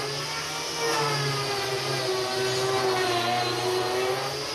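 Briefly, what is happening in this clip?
Eibenstock EOF 100 electric paint stripper running as its cutter head strips paint and varnish off pine boards.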